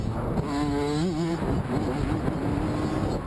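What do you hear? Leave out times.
Dirt bike engine revving up and falling back again and again as the bike is ridden hard around a motocross track, over a steady rush of wind and ground noise.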